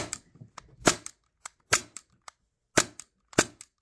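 Belt-fed Glock 17 pellet pistol's action snapping sharply with each trigger pull, about once a second, each snap followed quickly by a softer click. The pistol is malfunctioning and jamming, from damage at the rear of the barrel.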